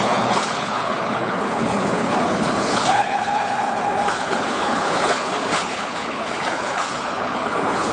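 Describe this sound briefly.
Ice hockey play on a rink: skates scraping and carving the ice under a steady hall rumble, with frequent sharp clacks of sticks and puck.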